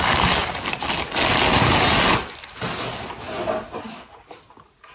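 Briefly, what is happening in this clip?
Mini projector packaging being unpacked by hand: cardboard, foam sheets and plastic rustling, scraping and crinkling in irregular bursts, with a few thunks of the box against the table.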